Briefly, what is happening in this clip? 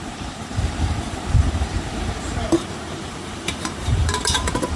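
A steel tiffin container clinking and knocking against the metal pressure cooker as it is lowered in and set down on the small pot standing in water, with duller handling thumps between the clinks.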